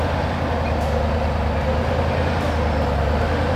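Engine of an off-road 4x4 running steadily with a low, even drone.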